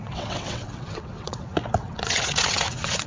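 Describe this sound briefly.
A thin plastic cup scooped through loose potting soil in a plastic tub.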